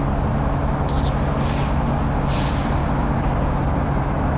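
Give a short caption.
Interior of a Nova LFS Artic articulated bus under way.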